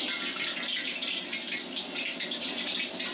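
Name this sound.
wok frying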